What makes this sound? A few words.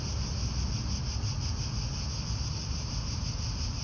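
insects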